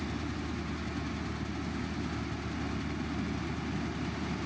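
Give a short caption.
Heavy diesel construction machinery running steadily.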